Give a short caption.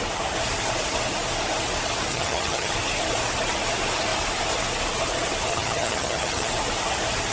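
Water running down a rock face and splashing at its foot: a steady, unbroken rush.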